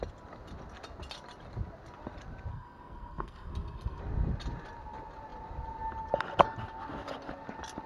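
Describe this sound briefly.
A person walking down stone steps on a forest trail: irregular footfalls with scattered clicks and knocks.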